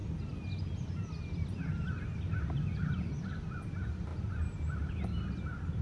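Wild birds calling outdoors: scattered chirps and whistles, with a run of repeated short calls, about two or three a second, through the middle. A steady low rumble runs underneath.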